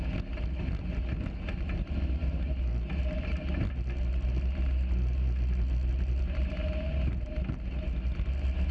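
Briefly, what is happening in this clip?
Sand rail buggy's engine running hard as it drives over sand, heard from on board, its pitch rising and falling with the throttle.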